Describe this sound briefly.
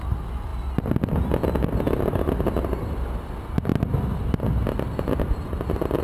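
Aerial fireworks shells bursting.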